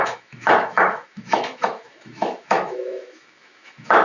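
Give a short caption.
Kitchen knife chopping calabacitas (zucchini) into cubes on a wooden cutting board.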